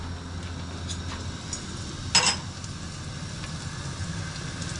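Chopped garlic sizzling quietly in melted butter in a stainless steel pot, over a steady low hum, with a single sharp knock a little over two seconds in.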